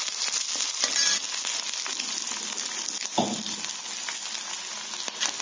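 Oil sizzling steadily in a black kadai as green chillies, dried red chillies, curry leaves and peanuts fry for a tempering, stirred with a steel spatula.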